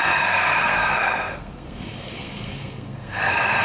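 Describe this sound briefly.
A woman breathing audibly and slowly in a steady rhythm.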